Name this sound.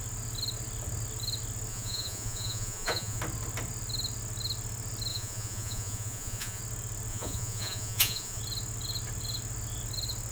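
cricket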